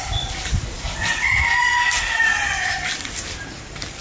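A rooster crowing once: a long call starting about a second in, held for about two seconds and falling slightly in pitch. A few low thumps sound underneath.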